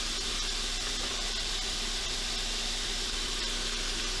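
Raw chicken pieces sizzling in butter and onions in a stainless pan on an induction cooktop at sear heat: a steady hiss that drops off suddenly near the end.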